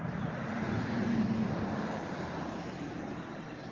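A motor vehicle engine running steadily, growing louder about a second in and then easing off.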